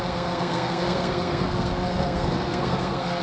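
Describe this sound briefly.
Blade 350 QX quadcopter's four brushless motors and propellers buzzing in flight, heard through the SJ4000 camera mounted on the craft.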